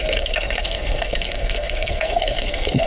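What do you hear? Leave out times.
Underwater reef ambience heard through a GoPro's waterproof housing.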